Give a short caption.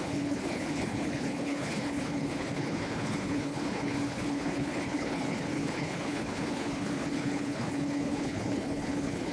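Loud, steady machinery din of an LNG carrier's diesel-electric engine room, with a constant low hum over a dense wash of noise and a fainter steady whine above it.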